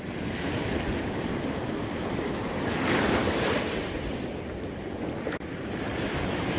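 Ocean surf breaking and washing up the beach at the water's edge, swelling to its loudest about three seconds in, with wind buffeting the microphone.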